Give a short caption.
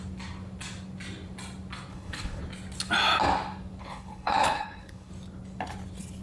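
Close-miked eating sounds: small chewing clicks.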